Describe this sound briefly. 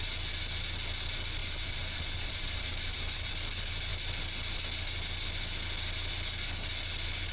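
Steady hiss of static with a low electrical hum underneath, unbroken throughout.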